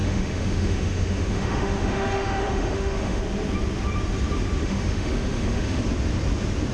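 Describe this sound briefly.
Freight train passing on the track above.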